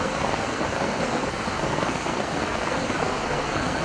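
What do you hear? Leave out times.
Heavy downpour of rain falling on flooded streets: a steady, even hiss.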